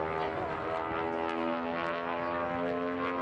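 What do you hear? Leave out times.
Beech 18's twin radial engines droning through an aerobatic climb and dive, the note sliding slowly up and down in pitch.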